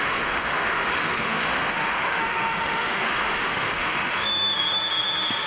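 Audience applauding steadily. About four and a half seconds in, a long, steady blast of a referee's whistle joins the applause.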